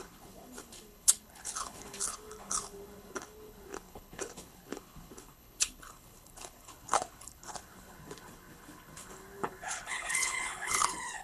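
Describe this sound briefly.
Close-up crunching and chewing of crispy deep-fried pork strips, with many sharp crisp clicks and mouth sounds. A chicken clucks in the background in several short runs of repeated calls.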